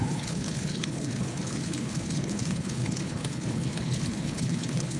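Fried rice sizzling in a hot frying pan, a steady crackling hiss.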